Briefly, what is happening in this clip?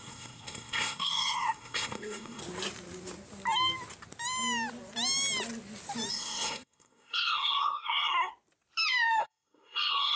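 Kittens mewing over and over in high-pitched calls, many falling in pitch. The first few calls are scattered over some rustling and clicks.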